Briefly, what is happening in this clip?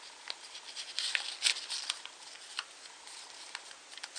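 A sheet of paper being folded and creased by hand: quiet, irregular crisp rustles and sharp little clicks and crackles as the fingers press and slide along the folds.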